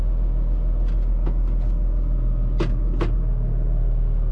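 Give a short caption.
Tractor's diesel engine running steadily, heard from inside the cab. A few light clicks.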